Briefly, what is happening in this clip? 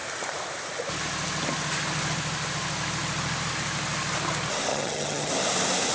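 Off-road 4x4 SUVs with their engines running as they crawl through a shallow, rocky mountain stream, over the constant rush of the water. The sound changes abruptly several times as the clips cut from one vehicle to the next.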